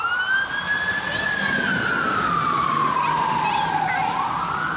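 Fire truck siren sounding a slow wail: the pitch rises over about a second and a half, falls over nearly three seconds, then begins to rise again near the end.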